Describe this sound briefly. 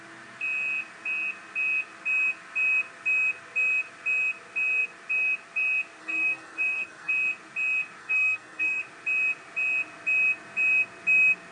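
Caterpillar 950M wheel loader's backup alarm beeping as it reverses off the trailer.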